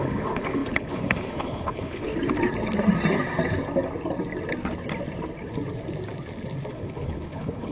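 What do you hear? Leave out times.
Underwater sound from a scuba dive.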